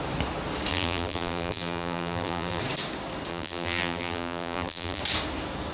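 Scattered light clicks and taps, about eight of them, from small kitchen containers being handled on a stone countertop. The sharpest pair comes about four and a half seconds in, as a small steel bowl is taken up.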